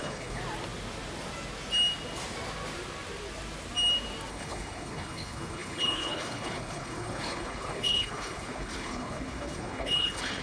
Béziers, France - restaurant la comédie - Beziers
Ambiance outside of the bar "La comédie", Beziers. Recorded by a zoom H4n.
Field recording.